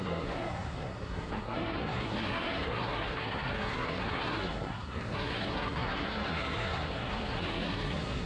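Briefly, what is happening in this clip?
Wind buffeting the camera's microphone on a skier moving fast down a run.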